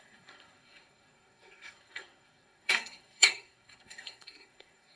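Ceramic tableware clinking and tapping as crackers and a spoon are handled on a plate and bowl. Two sharp, ringing clinks come close together about three seconds in, with lighter taps before and after.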